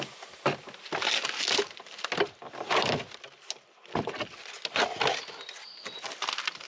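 Irregular clattering, knocking and scraping of plastic interior door trim being pried loose and handled on a Volvo V70, with the loudest knock about two and a half seconds in.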